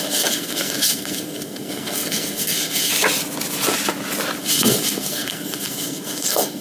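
Sheets of patterned designer series paper being flipped through and shuffled by hand: soft rustling with scattered light taps, the sharpest about four and a half seconds in.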